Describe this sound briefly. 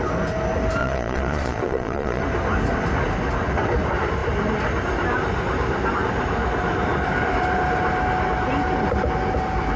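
Ride noise of an electric train heard from inside the carriage: a steady low rumble with irregular clicks of the wheels over rail joints and points, and faint whining tones that rise slightly and come and go.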